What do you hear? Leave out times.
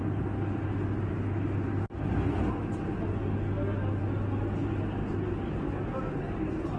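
Loud, steady machinery drone in a hydroelectric plant's underground powerhouse.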